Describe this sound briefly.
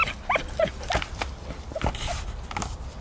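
Hound dog barking and yelping in short high calls during a chase. The first few calls come over loud wind and rustling.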